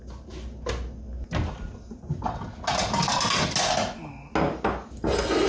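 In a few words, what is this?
blender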